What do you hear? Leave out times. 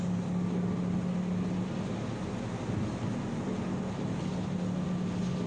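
Tatra T3 tram in motion, heard from inside the passenger saloon.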